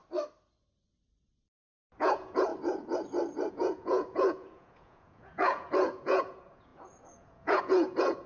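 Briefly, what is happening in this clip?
A dog barking in runs of several quick barks, with short pauses between the runs.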